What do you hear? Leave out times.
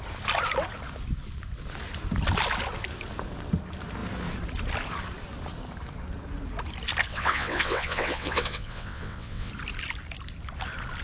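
Wind buffeting the microphone over lapping water, with a hooked small fish splashing at the surface as it is reeled to the kayak.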